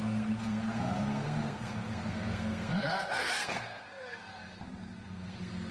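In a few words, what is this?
car engine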